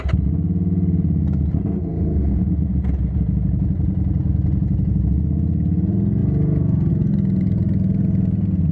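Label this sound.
motorcycle engine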